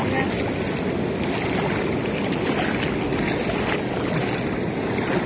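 Steady rush of a fast-flowing river with a choppy surface, an even noise without breaks or sudden sounds.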